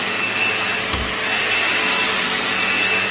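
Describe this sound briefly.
Sebo X4 upright vacuum cleaner running steadily while being pushed back and forth over carpet. Its motor hum carries a steady high whine, and there are a few short, low knocks along the way.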